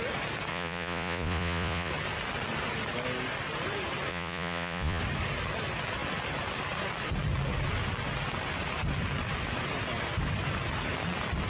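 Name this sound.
rain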